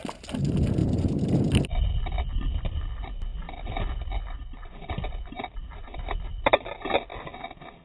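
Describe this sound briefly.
Low rumbling wind and handling noise on a GoPro HD Hero 2 carried close to the ground on a monopod while moving at a jog, with scattered taps and scrapes on top.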